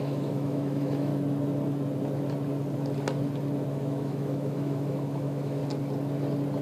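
Steady low machine hum, with a higher overtone riding on it, and a single sharp click about three seconds in.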